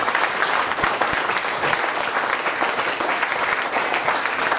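Audience applauding: a steady, dense patter of many people clapping.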